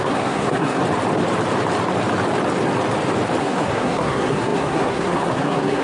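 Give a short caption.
Steady rain falling: an even hiss with the odd louder drop standing out.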